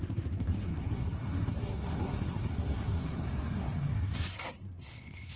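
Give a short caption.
An ATV engine running hard and loud in the mud.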